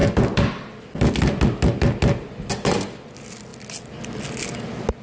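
Knife chopping lemongrass stalks on a cutting board in fast strokes, about six a second, in two quick runs over the first two seconds. After that, quieter rustling and rubbing as the cut stalks are handled, with one sharp click near the end.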